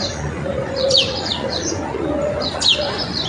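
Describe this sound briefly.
Many small birds chirping busily in quick, high, falling notes.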